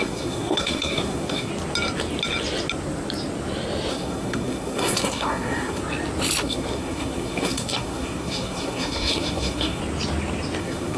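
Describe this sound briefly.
Eating sounds from a plate of Samyang instant noodles: chopsticks clicking and scraping on a ceramic plate, with noodles slurped and chewed.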